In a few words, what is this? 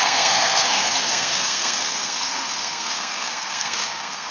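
caramel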